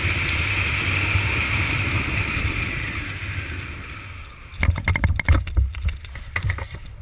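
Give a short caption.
Wind rushing over a helmet camera's microphone during a parachute canopy descent, fading as the canopy slows for landing.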